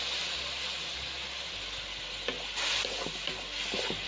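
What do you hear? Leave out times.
Grated jaggery and a little water sizzling in a hot wok as it melts into syrup.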